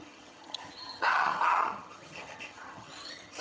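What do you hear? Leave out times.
Dogs barking in play while tugging a fabric flying disc between them.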